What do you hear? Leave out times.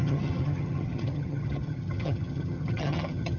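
Late-1970s Chevrolet Camaro Z28's V8 engine started up after a fresh oil change.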